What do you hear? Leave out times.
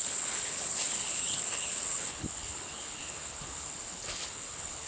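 Insects droning steadily in a high-pitched, unbroken band.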